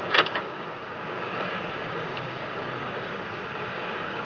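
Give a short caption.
Cabin noise inside a new Toyota Land Cruiser LC300 driving slowly: a steady rush of engine and tyre noise.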